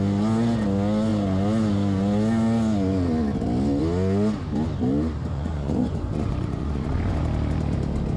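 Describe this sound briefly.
KTM 250 EXC two-stroke dirt bike engine, revved up and down over and over as the rider works the throttle along a muddy trail.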